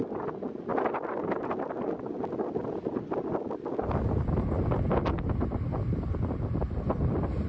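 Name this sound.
freight train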